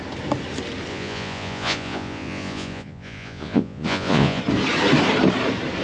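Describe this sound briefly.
A laminated wood cabinet being handled and slid into place, with irregular knocks and scraping.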